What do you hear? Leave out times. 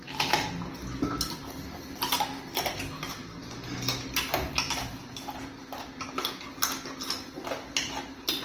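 Close-up eating sounds of two people eating fufu and egusi soup with their hands: irregular wet chewing and mouth clicks and fingers working the food on the plates, with a few louder clicks, over a steady low hum.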